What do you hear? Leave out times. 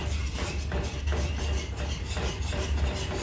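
Wire whisk beating a thick milk-and-mozzarella cheese sauce in a nonstick frying pan, its tines scraping and rattling rapidly against the pan.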